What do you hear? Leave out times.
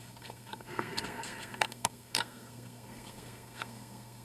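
Crinkling and crackling of a foil blind bag holding a mystery figure as it is handled and opened by hand: scattered sharp clicks and crackles.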